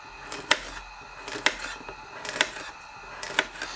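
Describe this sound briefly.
Knife slicing a cucumber on a plate.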